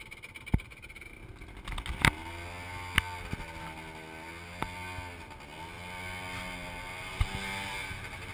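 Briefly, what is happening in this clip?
Motor scooter engine pulling away and riding.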